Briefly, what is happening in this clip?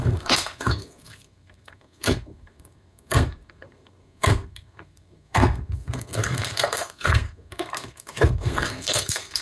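Clear slime packed with small plastic star mix-ins being stretched and pressed by hand, giving sharp bubble pops and crackling.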